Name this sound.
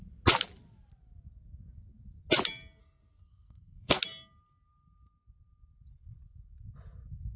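shotgun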